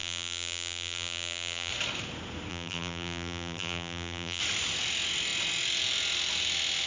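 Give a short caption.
Ratchet wrench clicking in quick runs as bolts are tightened to join two sections of a steel rebar cage for a bored pile, with scattered separate clicks between the runs.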